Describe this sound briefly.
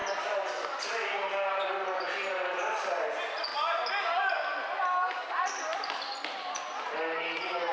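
Basketball bouncing on a sports-hall court amid indistinct shouting from players and onlookers, echoing in the large hall, with short high squeaks now and then.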